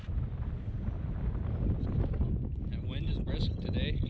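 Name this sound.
wind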